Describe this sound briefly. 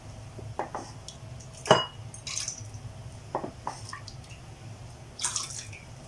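Wooden spoon scooping a warm melted-butter, milk and water mixture from a metal saucepan into a small bowl: a few separate drips and small splashes with light knocks of the spoon.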